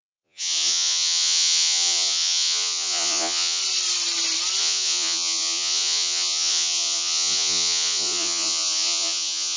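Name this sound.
power tool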